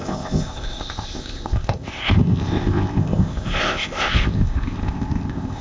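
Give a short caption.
Scuba diver breathing through a regulator, heard underwater.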